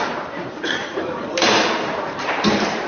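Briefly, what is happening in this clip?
Table football rally: sharp clacks and knocks of the ball struck by the rod figures and hitting the table walls.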